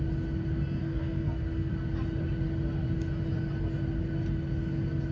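Jet airliner cabin noise while taxiing: a steady low rumble of the engines at taxi power with a constant hum over it.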